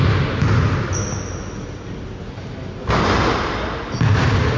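A basketball bouncing on a hardwood gym floor: a handful of separate thuds that echo in the hall, the loudest about two and a half seconds in.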